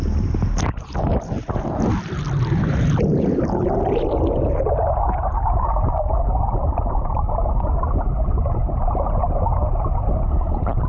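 Muffled underwater sound from an action camera held below the sea surface: water rushing and gurgling, with a boat engine's drone that rises in pitch from about two and a half to five and a half seconds in and then holds steady. There is a sharp splash as the camera goes under a little over half a second in, and the sound drops off near the end as it comes back up.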